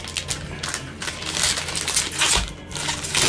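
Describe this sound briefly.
Plastic trading-card pack wrappers crinkling and rustling as packs are opened and cards handled, with irregular sharp clicks and taps.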